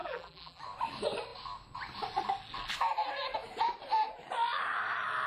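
A baby laughing in short repeated bursts. Near the end, about a second of steady hissing noise comes in.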